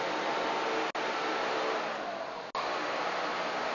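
Small motor-driven propeller of an airship gondola's thrust-vectoring unit running with a steady airy whir, with two very brief dropouts, about a second in and near three seconds.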